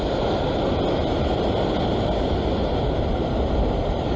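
Steady wash of ocean surf breaking and streaming over a rock ledge, with wind on the microphone.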